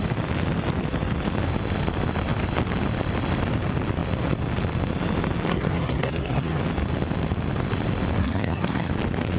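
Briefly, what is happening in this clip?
Octocopter's electric motors and propellers droning steadily in flight, heard from the camera on board, with wind buffeting the microphone.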